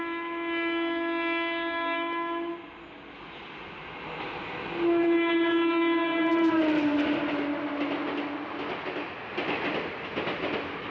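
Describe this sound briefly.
Indian Railways express train passing through a station at speed. Its locomotive sounds two horn blasts.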